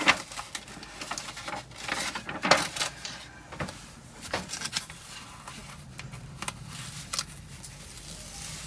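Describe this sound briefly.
Paper and plastic film crinkling and rustling as a diamond painting canvas is handled and its protective release film peeled back.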